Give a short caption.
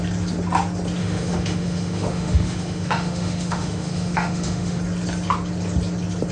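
Elderly dachshund eating soft food from a bowl.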